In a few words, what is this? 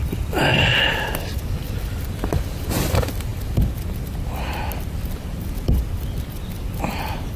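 knife in wood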